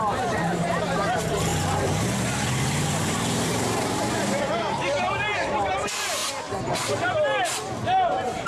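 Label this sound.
tire squeal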